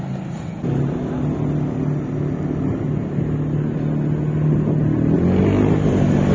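Motorcycle engine running at road speed, a steady hum that gets a little louder over half a second in and rises in pitch about five and a half seconds in as it speeds up.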